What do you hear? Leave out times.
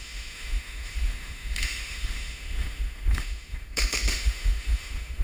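Low rumbling handling noise from a body-worn Contour action camera as the player moves, over a steady hiss.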